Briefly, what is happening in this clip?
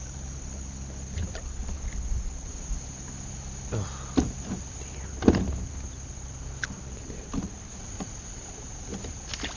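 Kayak being paddled: paddle strokes in the water.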